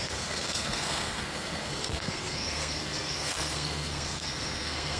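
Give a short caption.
Outdoor ambience: small birds chirping faintly and repeatedly over a steady low background hum.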